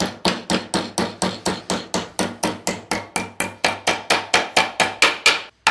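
Small hammer striking an iron strip clamped in a vise against a steel angle, bending its end over to a right angle. The blows come fast and even, about five a second, each with a short metallic ring, with a brief pause about five and a half seconds in before they resume.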